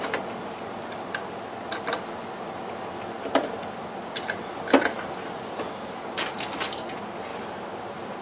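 Scattered light clicks and taps, about ten irregular ones, from handling speaker wires and fitting their keyed connectors onto a speaker's terminals; the sharpest comes about four and a half seconds in.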